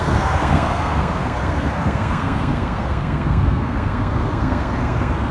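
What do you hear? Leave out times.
Road traffic on a multi-lane city road.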